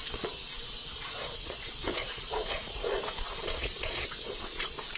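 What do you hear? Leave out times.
Close-up chewing and small wet mouth clicks of a person eating braised pork belly, irregular and soft, over a steady background hiss.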